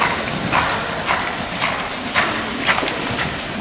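Hoofbeats of a horse cantering on soft arena footing, with a dull knock about every half second.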